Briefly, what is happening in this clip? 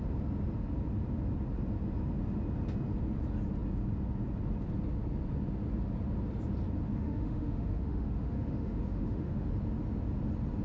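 Steady cabin noise of an Airbus A319 descending on approach: engine drone and rushing airflow as heard inside the passenger cabin.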